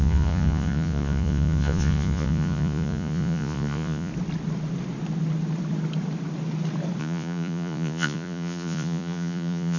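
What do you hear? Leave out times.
A steady low engine hum runs throughout.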